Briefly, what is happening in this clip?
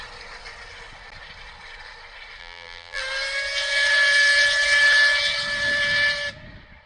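Steam trains passing.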